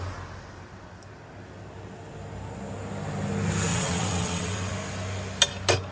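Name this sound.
metal clinks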